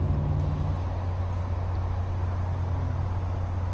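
Steady low engine hum from an idling motor, with a faint even rumble behind it.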